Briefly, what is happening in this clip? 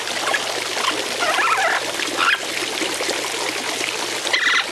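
Fountain water trickling and splashing steadily onto a bathing Amazon parrot, with bursts of splatter as it ruffles and spreads its wet feathers in the stream.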